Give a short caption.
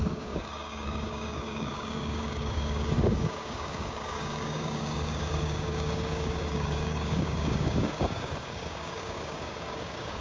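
Kubota M6040 SU tractor's diesel engine running steadily.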